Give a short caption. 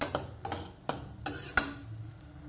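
Metal spoon stirring and scraping thick tomato-onion masala in a steel kadai: a run of quick clinks and scrapes of metal on metal.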